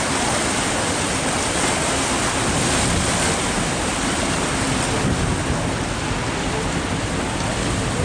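Steady rushing noise from a moving river cruise boat: wind buffeting the microphone mixed with water churning along the hull, with a flickering low rumble.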